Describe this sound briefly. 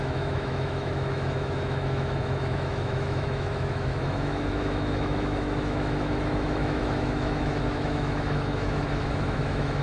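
Boat's outboard motor running under way.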